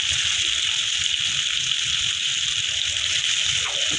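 Sliced potatoes sizzling in hot oil in a kadai, a steady frying hiss.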